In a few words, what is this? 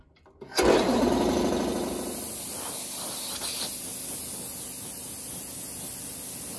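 sander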